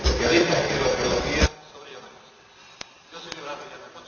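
Indistinct speech in a room, muddied by low-pitched noise, that cuts off abruptly before halfway. It is followed by a faint murmur and two soft clicks.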